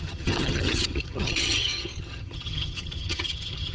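Bicycle rattling and its tyres skidding over snow-covered paving stones as the rider spins the bike: sharp knocks at the start and a burst of scraping in the first two seconds, then quieter rolling with a few light clicks.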